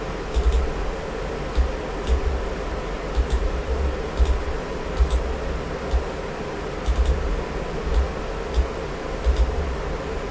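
Computer mouse button clicking while trendlines are drawn on a chart: single clicks and quick double clicks, roughly one every half second to a second, each with a faint low thud under it.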